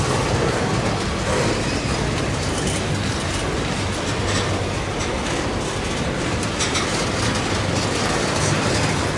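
Freight train rolling past on the rails: a steady rumble with scattered clicks of the car wheels over the track.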